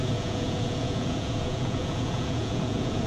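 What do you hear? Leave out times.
Steady rush of airflow over a glider's canopy and through the cockpit in flight, with faint tones that drift up and down in pitch underneath.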